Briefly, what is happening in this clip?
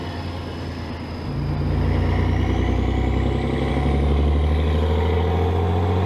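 Volvo F16 truck's 16-litre straight-six turbo diesel heard from inside the cab, pulling through the gears: the engine note climbs under load and drops at each shift, several times.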